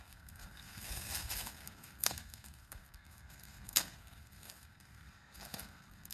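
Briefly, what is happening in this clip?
Dry twigs being snapped by hand into kindling: a scattered series of sharp cracks, with stretches of rustling and scraping as the sticks are handled and broken, among dry leaves.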